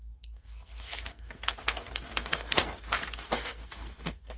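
Paper crinkling and rustling in a quick run of crackles, as spiral-notebook pages are handled, starting about half a second in and dying away near the end.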